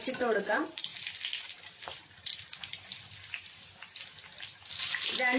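Batter-coated green chillies deep-frying in hot oil: a light crackling sizzle that swells into a louder, brighter hiss near the end.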